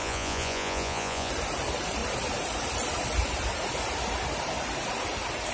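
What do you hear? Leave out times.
Steady rush of river water running over rocks below a dam.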